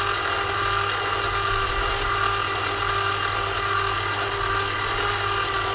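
Electric sauce maker's motor running steadily, its paddle turning by itself to stir a thickening béchamel sauce; a steady whirring hum.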